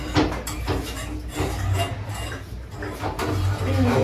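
Light knocks and clicks of plastic bottles being grabbed and bumped by a toddler, a few scattered taps, over a low steady hum.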